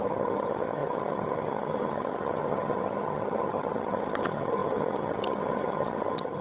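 A few small sharp clicks of 3D-printed plastic robot parts being handled and fitted together, mostly in the second half, over a steady faint hum.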